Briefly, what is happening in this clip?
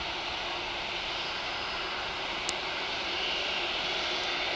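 Boeing 757-300 airliner's twin Pratt & Whitney PW2000 turbofans at takeoff thrust as it lifts off and climbs away: a steady rushing jet noise with a faint low hum.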